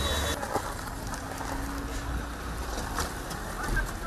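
Roadside street ambience: a vehicle engine running, fading out about half a second in, then a steady noisy background with a few sharp knocks near the end.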